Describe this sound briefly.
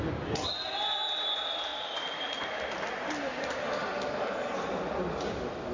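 Futsal ball being kicked and bouncing on a wooden sports-hall floor, repeated sharp knocks that echo in the hall.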